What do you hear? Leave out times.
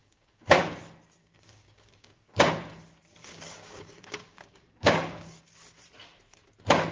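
Kanmak eyelet press stamping metal eyelets into the pleated edge of a mosquito net.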